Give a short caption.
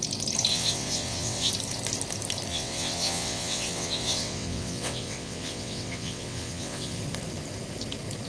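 Freshly added pakoras (gram-flour batter with onion, potato and spinach) deep-frying in hot oil in a wok, making a steady sizzle with scattered crackling.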